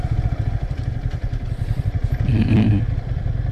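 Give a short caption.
Motorcycle engine running as the bike rides slowly over loose sand, its pitch rising and falling with the throttle.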